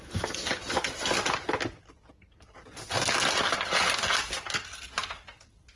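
Crinkling and rustling of packaging being handled, in two spells: a lighter one at the start and a louder one about three seconds in that fades out.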